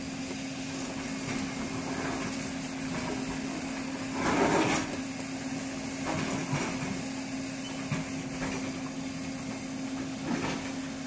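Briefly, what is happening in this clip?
Hydraulic excavator's diesel engine running at a steady pitch, with irregular knocks and clanks throughout as the machine climbs and works stones.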